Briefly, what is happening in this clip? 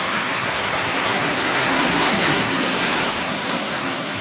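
Sea surf washing against a rocky shore: a steady rush of breaking water that swells and eases in loudness.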